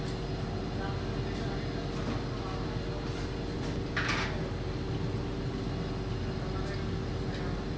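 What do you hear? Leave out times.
A metal spoon knocking and scraping against an aluminium saucepan as minced chicken salad is stirred.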